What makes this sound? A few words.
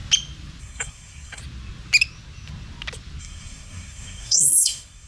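monkey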